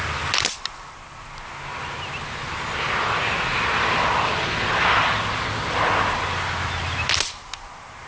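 Two suppressed shots from a Ruger 10/22 .22LR rifle firing subsonic ammunition, each a single sharp report, about seven seconds apart, heard from the target end of a 10-yard range.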